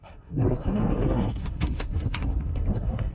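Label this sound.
dog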